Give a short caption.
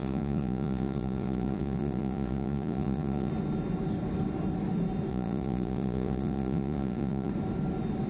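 Steady jet engine and airflow noise heard inside a Boeing 767-300ER's cabin as it descends to land.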